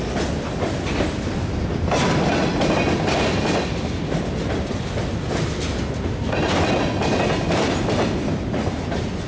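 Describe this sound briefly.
Freight train cars, tank cars and covered hoppers, rolling past close by.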